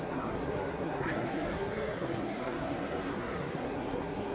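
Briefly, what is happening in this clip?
Steady rushing of a big, fast river, with wind noise on the microphone.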